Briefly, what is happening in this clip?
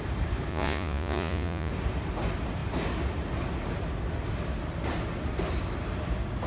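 R68A subway train running through the station, its wheels clacking over rail joints with scattered sharp clicks.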